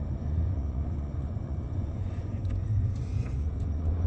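Steady low rumble and hum of a Sub-Zero wine cooler's refrigeration machinery running, heard close up inside its machine compartment.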